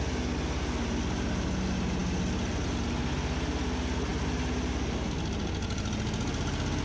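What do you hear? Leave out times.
Ford 2000 tractor's gasoline engine, running on a newly installed carburetor, pulling the tractor along.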